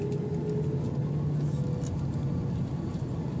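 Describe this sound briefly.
Cabin sound of an Airbus A330-203's General Electric CF6-80E1 turbofans spooling up for takeoff.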